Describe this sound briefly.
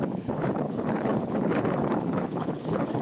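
Mountain bike riding over a rough dirt trail, heard from a handlebar-mounted camera: a loud, steady rush of wind on the microphone and tyre rumble, with scattered rattles and clicks from the bike over stones.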